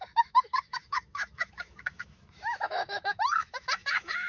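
A young child laughing hard in high-pitched, rapid bursts, about five a second. After a short break it turns into longer, wavering peals of laughter.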